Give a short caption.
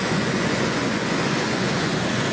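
Helicopter engine and rotor noise heard inside the cabin: a loud, steady rush.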